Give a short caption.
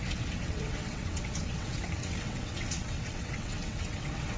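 Steady rain falling, an even hiss of drops with scattered sharper individual drops ticking now and then.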